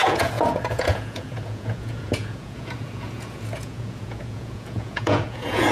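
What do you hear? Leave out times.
Guillotine-style paper trimmer cutting paper.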